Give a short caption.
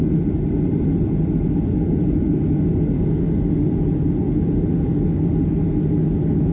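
Steady cabin drone of a Boeing 757-200 in climb: turbofan engine noise and rushing airflow heard from a window seat, with a low, even hum running through it.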